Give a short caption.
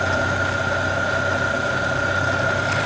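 Electric model train motor running as a diesel locomotive slowly hauls a Lionel crane car along the track: a steady high whine over a low hum.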